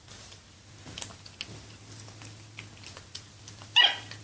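Capuchin monkey chewing a cupcake: faint, irregular small clicks of eating. About four seconds in, one short, high squeaky chirp that falls in pitch.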